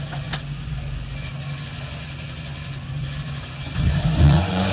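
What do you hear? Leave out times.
Solid-axle-swapped Toyota Tacoma's 3RZ four-cylinder engine running under load as the truck crawls over rock, revving up in bursts and dropping back.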